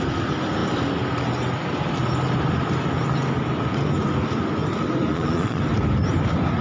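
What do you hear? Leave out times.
Road traffic passing on a busy street: a steady rumble of car and motorcycle engines and tyres, swelling as vehicles go by.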